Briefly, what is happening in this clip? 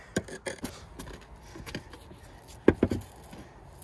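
A steel chisel scrapes out old mortar pointing along lead step flashing. There is one long continuous scrape.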